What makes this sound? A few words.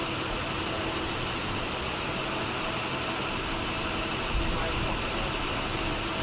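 car engine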